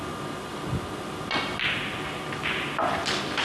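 A snooker shot. The cue tip strikes the cue ball with a sharp click about one and a half seconds in, the cue ball clicks into the pink a moment later, and a few lighter clicks and knocks follow as the balls run on the table.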